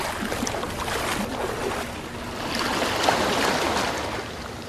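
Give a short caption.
Water rushing and splashing in surges that swell and fade.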